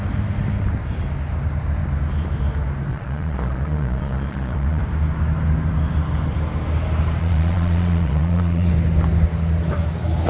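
A low, steady engine-like hum runs throughout. Near the end comes a sudden, loud metallic clatter as the gooseneck's diamond-plate toolbox lid is lifted open.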